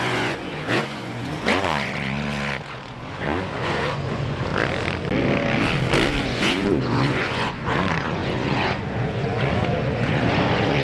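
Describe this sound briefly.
Yamaha motocross bike's engine being ridden hard on a dirt track, its pitch rising and falling again and again as the throttle is opened and shut through the corners.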